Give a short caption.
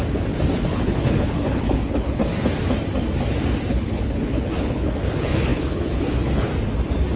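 Freight train of autorack cars rolling past close by: a steady rumble of steel wheels on rail, with occasional clacks as the wheels cross rail joints.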